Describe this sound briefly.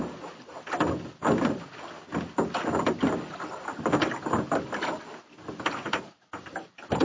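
A rowboat being rowed.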